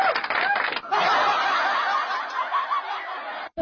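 A woman laughing and giggling into a microphone, in short bursts at first and then in a longer run, cut off briefly near the end.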